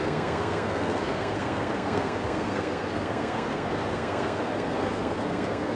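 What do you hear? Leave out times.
Steady rushing of water and waves with the low hum of a boat's motor underneath, holding even throughout.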